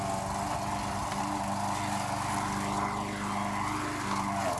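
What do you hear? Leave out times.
Troy-Bilt push lawn mower's small engine running at a steady speed while the mower cuts grass, heard up close from the handle.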